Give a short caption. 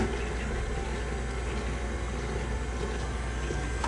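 KitchenAid stand mixer running steadily, its paddle creaming shortening and sugar in the steel bowl. A few sharp knocks come through.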